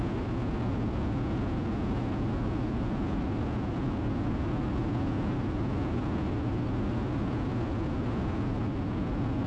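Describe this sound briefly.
Harley-Davidson Road King V-twin running steadily at highway cruising speed, with a constant rush of wind on the microphone; the level and pitch hold steady throughout, with no shifting or revving.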